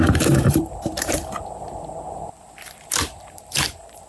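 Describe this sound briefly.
Glossy slime being stretched, pressed and kneaded by hand, giving a string of sharp sticky clicks and pops.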